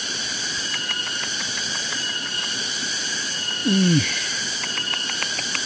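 Steady chorus of insects chirring in a rice paddy, with runs of quick ticks about a second in and again near the end. About four seconds in, a short voice-like sound slides down in pitch.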